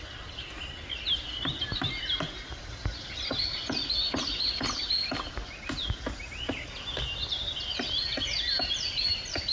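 Black woodpecker pecking at a tree trunk: sharp knocks at an irregular pace, about two or three a second. Many short, high chirping bird calls run over them.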